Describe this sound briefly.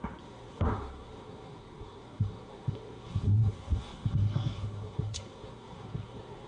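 Metal spoon clinking and scraping in a ceramic bowl of rice as a small child eats.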